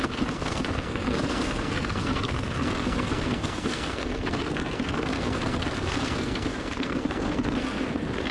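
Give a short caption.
Kona Process 153 full-suspension mountain bike ridden fast down a dirt and leaf-covered singletrack: a steady rushing roar of tyres on the trail, with constant rattling and clattering from the bike over roots and rocks.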